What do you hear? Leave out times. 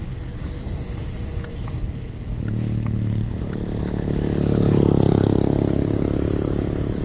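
Wind rushing over the microphone and tyre noise of a mountain bike coasting down a paved road.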